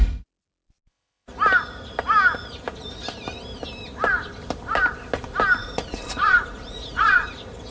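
A crow cawing repeatedly, about seven caws at irregular intervals, starting about one and a half seconds in after a brief silence, with faint higher warbling notes in the background.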